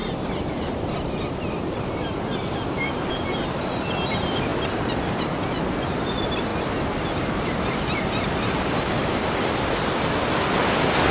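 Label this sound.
sea waves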